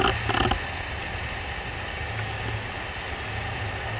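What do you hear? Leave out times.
Steady wind rushing over the camera microphone during paraglider flight.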